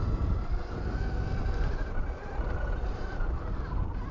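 NIU XQi3 electric motorcycle's geared motor whining steadily under way on a dirt trail, the whine dipping briefly near the end as the rider eases off. Wind rumbles on the microphone, with tyre noise beneath.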